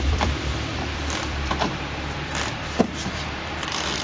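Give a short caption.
Socket ratchet clicking in short quick runs as small screws are backed out of a plastic wheel-well liner.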